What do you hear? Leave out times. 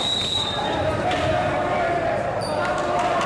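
Indoor volleyball rally in a gym.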